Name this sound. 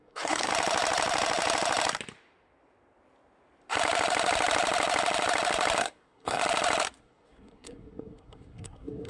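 airsoft gun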